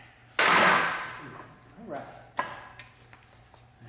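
A loaded barbell set back into the steel rack's hooks with one loud metal clank about half a second in, ringing off over about a second. A second, sharper knock follows near the end.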